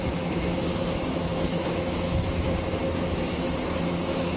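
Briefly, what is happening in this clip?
Airbus A400M's four turboprop engines and eight-bladed propellers running on the ground: a loud, steady drone of several held tones over engine hiss.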